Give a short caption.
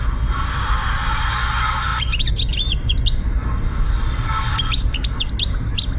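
European goldfinch singing in three bouts of rapid, high twittering notes, over the steady low rumble of a car on the road.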